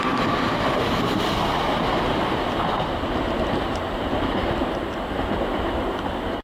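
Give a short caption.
Tobu 30000 series electric train pulling away from a platform, its traction motors' inverter whine rising in pitch in several tones as it speeds up, over growing rumble and wheel noise.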